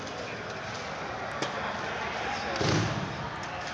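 A judoka thrown onto the tatami mat: a heavy thud of the body landing about three seconds in, over steady chatter from the gym crowd.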